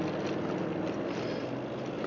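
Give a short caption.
Mountain bike rolling along a dirt trail.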